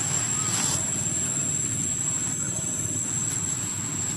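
Steady outdoor background noise: a low rumble under a constant high-pitched whine, with one faint short chirp about half a second in.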